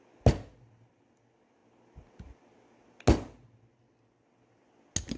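Hammer striking a hose clamp tool to force a retaining clip down onto a car's power door lock actuator rod: two sharp metal strikes about three seconds apart, then a quick run of lighter taps near the end.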